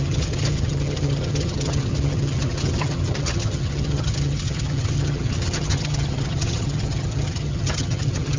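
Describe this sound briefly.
Burning wood fire: a steady low rumble of flames with frequent crackles and spitting pops from the wood.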